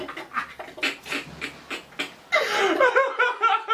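Two young boys laughing hard, at first in short breathy, wheezing gasps a few times a second, then breaking into loud high-pitched laughter about two and a half seconds in.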